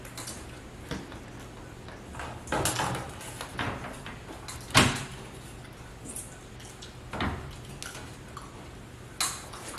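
Air filter being pushed into a ceiling return-air vent and the hinged vent grille swung shut and pressed into place: a handful of separate knocks and clicks, the loudest about five seconds in.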